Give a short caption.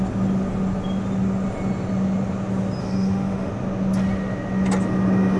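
Comeng electric suburban train pulling into a station.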